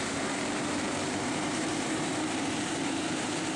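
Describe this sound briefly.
Box Stock winged karts racing on a dirt oval: the steady buzz of several small kart engines at speed under a constant rushing hiss.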